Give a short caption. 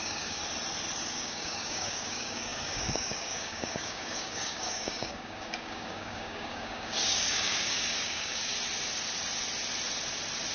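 Rock salt candle holder being turned on an electric lathe, a hand tool scraping the spinning salt.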